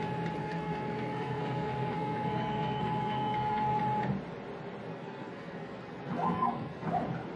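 Avid CNC router's stepper-motor drives whining steadily with a low hum as the gantry moves the spindle into place over the touch plate, cutting off about four and a half seconds in. A lower background hum follows, with a sharp click near the end.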